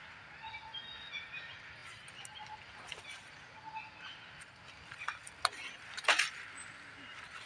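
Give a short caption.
Forest background of faint bird and insect chirps.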